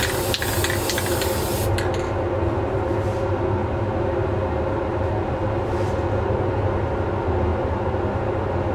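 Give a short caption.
Spray booth extraction fan running steadily.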